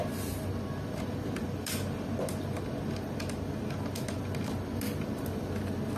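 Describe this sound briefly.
Scattered small sharp clicks and taps of plastic as fingers and a screwdriver work at the battery bay of a Samsung NP300E4X laptop's bottom case.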